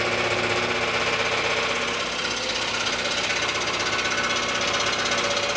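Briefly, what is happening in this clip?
Scroll saw running steadily as its reciprocating blade cuts through a thick block of hard plum wood.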